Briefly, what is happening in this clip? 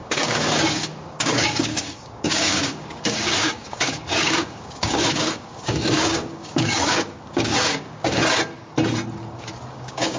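Concrete being mixed by hand in a wheelbarrow.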